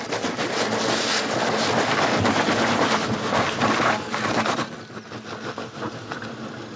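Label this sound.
car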